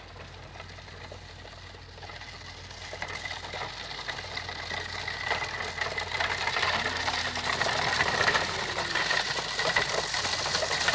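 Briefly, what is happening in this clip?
One-horse cart on a dirt road.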